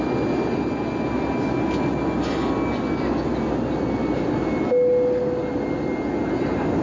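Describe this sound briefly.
Steady jet-engine and airflow noise inside the cabin of an Airbus A320-family airliner climbing after take-off.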